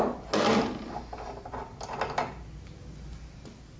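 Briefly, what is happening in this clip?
Socket wrench removing the spark plug from a Briggs & Stratton L-head mower engine.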